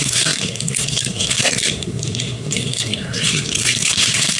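A thick stack of paper game cards being handled and thumbed through: faint, rapid clicks and rustling of card edges against each other.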